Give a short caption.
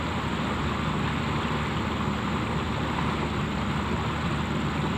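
Steady rush of flowing floodwater, with a low steady hum underneath.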